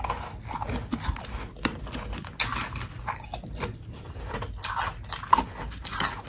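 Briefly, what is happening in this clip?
Soft, powdery ice being chewed close to the microphone: an irregular run of crunches and crackles, with a few louder bites.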